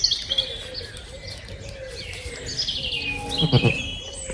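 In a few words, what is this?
sheep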